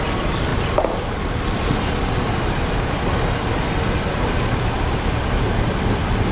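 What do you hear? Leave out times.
Steady diesel engine noise as an SRT THN/NKF-class diesel railcar rolls slowly along the main line toward the camera.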